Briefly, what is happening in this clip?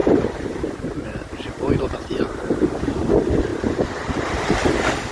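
Wind buffeting the microphone in gusts over the wash of small waves breaking on a sandy shore.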